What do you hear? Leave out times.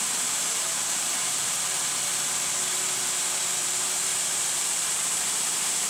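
Abplanalp TFG grinder running steadily while grinding aircraft brake linings fed through on its conveyor belt: a loud, even hiss over a low steady hum.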